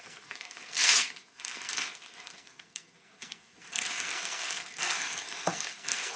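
Wrapping paper crinkling and rustling as a gift box is unwrapped, with a short loud rustle about half a second in and a longer stretch of crinkling from about three and a half seconds in.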